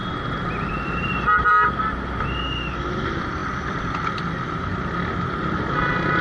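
A vehicle horn sounds in a short, loud double blast about a second in, over the steady running of car and motorcycle engines in traffic.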